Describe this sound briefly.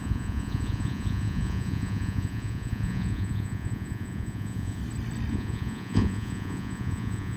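Komatsu bulldozer's diesel engine running steadily.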